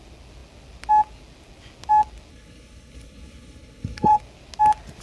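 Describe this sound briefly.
Key beeps of a Samsung SCH-U320 flip phone as its keypad buttons are pressed: six short, identical beeps of one pitch, each with a faint click of the key.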